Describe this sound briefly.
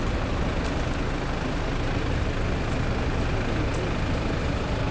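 Street traffic: a steady low rumble of passing vehicles.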